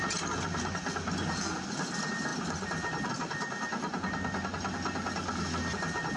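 Steady engine rumble like a heavy excavator idling, with an intermittent high tone, accompanying an RC toy excavator as it works its boom and bucket.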